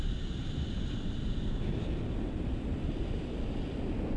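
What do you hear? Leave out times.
Wind rushing over the microphone of an action camera on a tandem paraglider in flight: a steady, low, buffeting rumble.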